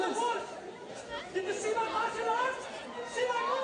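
Many voices chattering at once in a large hall, overlapping so that no single voice stands out.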